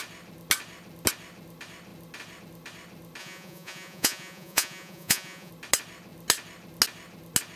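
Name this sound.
hammer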